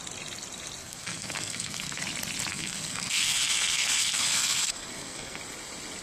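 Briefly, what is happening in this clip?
Steady rushing of running water, changing in level at several sudden cuts.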